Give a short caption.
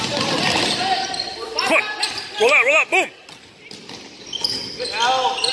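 Basketball dribbled on a hardwood gym floor, with repeated bounces under spectators' voices echoing in the gym.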